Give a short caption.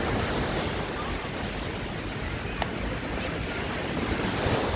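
Small waves breaking and washing up a sandy beach.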